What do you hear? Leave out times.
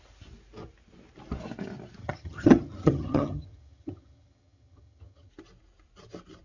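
A cardboard box being rubbed, scraped and slit open with a utility knife on a wooden table. The sound comes in several bursts of scraping and clicks with quiet gaps between them.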